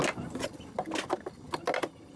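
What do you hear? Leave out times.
Irregular sharp clacks and knocks of plywood panels being handled and fastened, with a pneumatic brad nailer shooting brads into the plywood.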